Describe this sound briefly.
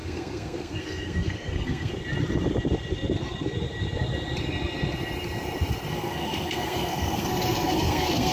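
Tram on street track, its running noise growing louder as it draws closer, with a high steady whine over the rumble of the wheels.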